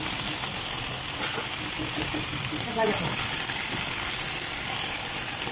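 Sliced bitter gourd (ampalaya) and sardines sizzling in hot oil in a pan. The sizzle grows louder for a second or so around the middle as beaten egg is poured in.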